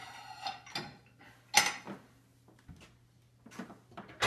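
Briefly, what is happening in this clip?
Plates clattering against each other and the wire rack as they are set upright in a dishwasher's lower rack. Irregular knocks and clinks.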